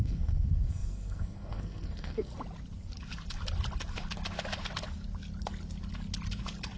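Hands splashing and paddling in shallow, slow-running channel water: a quick run of small splashes and drips, busiest in the second half.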